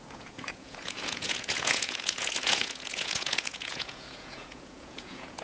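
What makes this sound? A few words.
plastic wrapper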